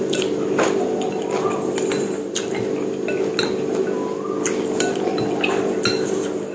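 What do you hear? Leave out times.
Metal spoon and chopsticks clinking against a ceramic soup bowl while noodle soup is eaten: scattered light clinks, a few with a short ring.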